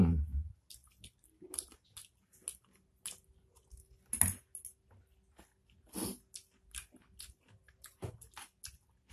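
Close-up mouth sounds of a person chewing a mouthful of pecel with noodles, with wet smacks and small crunches, and spoon and fork clicking against a plastic bowl; the sharpest click comes about four seconds in. A short low belch falls in pitch right at the start.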